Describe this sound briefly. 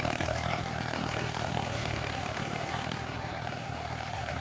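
Mahindra 265 XP Plus tractor's three-cylinder diesel engine running steadily under load while pulling a cultivator deep through the soil. Its revs hold, dropping only about 100 rpm.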